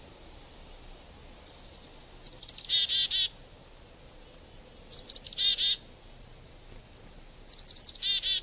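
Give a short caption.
A songbird singing.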